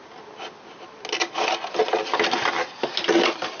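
Scissors snipping through black cardstock, with the card rustling as it is handled: a run of short, crisp cuts and rubs that starts about a second in.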